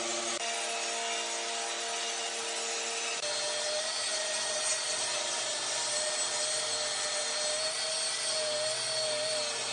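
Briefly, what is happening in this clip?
Benchtop table saw ripping a wooden board along its fence: the motor and blade run steadily under load with a continuous cutting hiss.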